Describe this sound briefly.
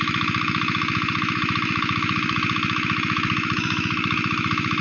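Water-cooled single-cylinder diesel engine running steadily under load, driving an irrigation water pump.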